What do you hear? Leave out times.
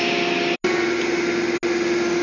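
ATC CNC router cutting a board: the spindle whine and the rush of the dust-extraction suction run steadily together.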